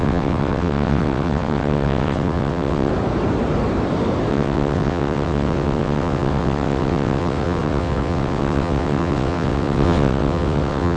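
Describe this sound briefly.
Loud, steady rush of a mountain stream's water close to the microphone.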